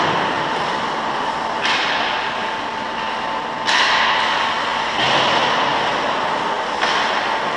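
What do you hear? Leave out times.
Ice-rink ambience: a steady noisy rumble carrying a constant mid-pitched tone.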